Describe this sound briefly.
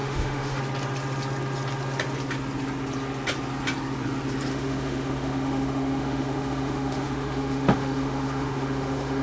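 Aquarium running: a steady hum from the tank's pump equipment under a constant bubbling and trickling of water from the bubbler.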